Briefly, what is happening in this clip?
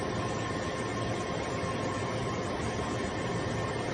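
A hydraulic metal-chip briquetting press running.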